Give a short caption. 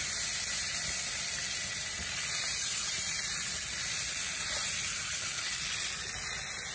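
Food frying in a pan on a camping stove. The first part is fairly quiet with a couple of light knocks.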